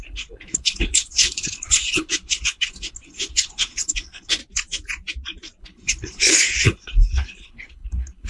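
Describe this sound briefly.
Close-up eating sounds: wet chewing and lip smacks, with fingers squishing rice and curry together on a plate. Many quick small clicks and crackles.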